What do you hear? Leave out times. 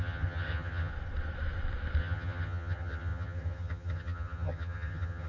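Skis sliding over snow on a downhill run.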